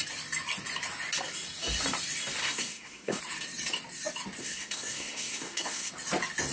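A whisk stirring thickening pudding custard in a stainless steel saucepan, with irregular scraping and clinks of metal against the pot. The custard is cooking on the stove and is nearly thick enough.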